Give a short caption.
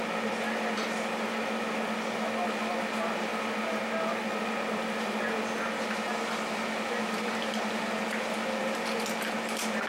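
Aquarium filter running: a steady low hum with a faint watery bubbling.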